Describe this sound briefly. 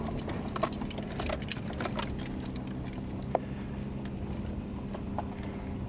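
Vehicle engine running steadily, heard from inside the cab while driving over a rough dirt road, with frequent clicks, knocks and rattles as it jolts over the bumps.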